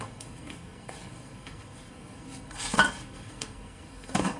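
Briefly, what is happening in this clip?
Kitchen knife and wooden cutting board: a few quiet taps and clicks.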